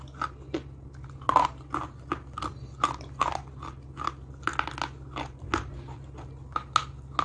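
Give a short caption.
Slate and clay pieces being bitten and chewed right at a microphone.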